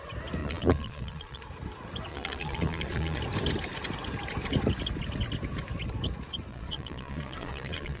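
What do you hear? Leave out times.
Radio-controlled pickup truck driving over beach pebbles, with a steady rumble and many small knocks and rattles as the tyres and body bounce over stones, and a motor whine that rises and falls. The microphone rides on the truck, so the rumble is close and wind buffets it.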